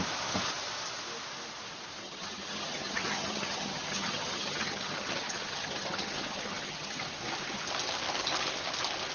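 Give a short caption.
Steady heavy rain falling on the ground and plants.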